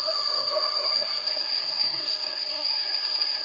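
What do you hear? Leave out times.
Insects droning steadily at a high pitch.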